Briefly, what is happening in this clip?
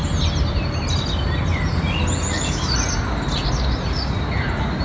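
Outdoor birdsong.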